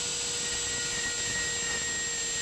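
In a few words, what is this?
CNC router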